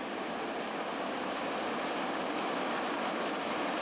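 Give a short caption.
Steady rushing noise of sea surf and wind along a rocky coast.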